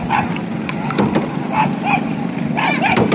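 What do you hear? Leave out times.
Kayak paddling: a double-bladed paddle stroking through the water from a clear plastic kayak, with a couple of sharp knocks of the paddle against the hull.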